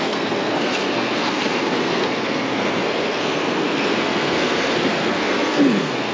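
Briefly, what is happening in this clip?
Surf breaking and washing up the beach: a steady rush of waves.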